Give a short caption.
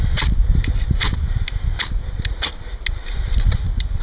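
Ferro rod fire starter scraped again and again with a metal striker to throw sparks into a tinder bundle of newspaper and dry grass: quick sharp scrapes in bursts.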